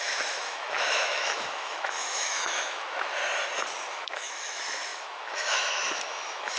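A hiker walking on a stony woodland path, close to the microphone: her footsteps and her breathing come as regular hissy rustles about once a second, with a few sharp clicks from stones underfoot.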